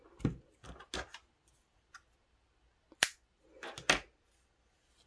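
A crocheted wool scarf being handled while a yarn end is worked through its stitches with a large needle: soft rustling of the yarn and fabric with a scatter of sharp clicks and taps, the sharpest a little past two and a half seconds in.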